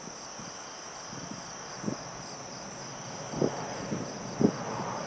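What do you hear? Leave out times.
Crickets chirring in a steady, high, finely pulsing trill.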